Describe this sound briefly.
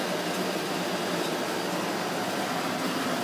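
Steady room noise: an even hum and hiss with no distinct event.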